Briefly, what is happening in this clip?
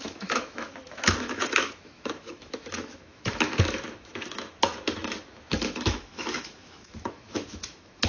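Hollow plastic parts of a children's table-and-chair set knocking and clattering against each other as they are lifted out of a cardboard box, with rustling of the box and packing.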